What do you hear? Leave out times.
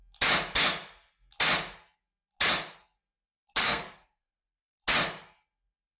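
Toy revolver cap gun firing orange plastic ring caps.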